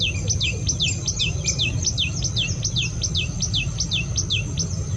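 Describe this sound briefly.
Small songbird calling.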